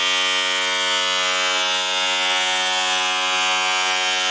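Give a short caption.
San Jose Sharks goal horn sounding one long, steady, loud blast that starts abruptly, signalling a Sharks goal.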